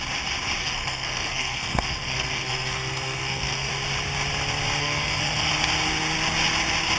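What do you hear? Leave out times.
Motorcycle engine running at road speed, its pitch rising and falling gently with the throttle, under steady wind rush on the helmet-mounted microphone.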